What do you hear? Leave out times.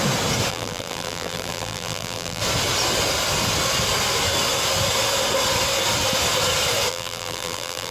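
Steady hiss of steam from a 15-inch gauge RH&DR steam locomotive standing at the platform.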